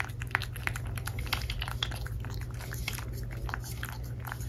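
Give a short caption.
A cat licking a lickable paste treat from a saucer: a fast, irregular run of small faint clicks of tongue and mouth.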